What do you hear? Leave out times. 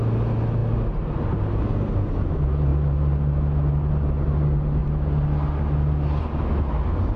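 Car engine and road noise heard from inside the cabin while driving: a steady low hum over tyre and road rumble.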